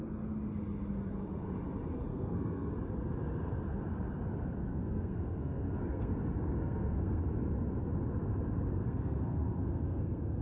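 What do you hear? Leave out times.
Jet engines of a Southwest Airlines Boeing 737-700 on the runway.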